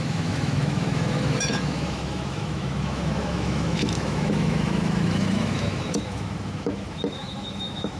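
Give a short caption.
Heavy butcher's chopper striking quail meat and bone on a wooden chopping block.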